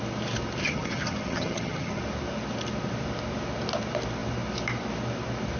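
Small clicks and taps of a glass nail polish bottle and its cap being handled and unscrewed: one about a second in, two close together about four seconds in, and one more a second later, over a steady faint hiss.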